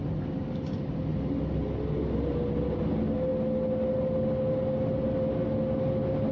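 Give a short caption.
Scania G460 truck's six-cylinder diesel engine running under load, heard from inside the cab, with a steady whining tone over its rumble.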